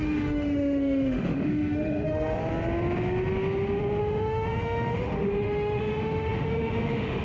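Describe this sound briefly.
Sport motorcycle engine under way at road speed, with heavy wind noise on the microphone.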